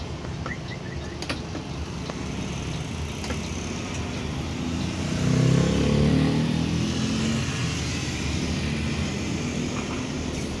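Steady engine and road noise inside a moving intercity bus's cabin, with the engine note growing louder for a couple of seconds around the middle.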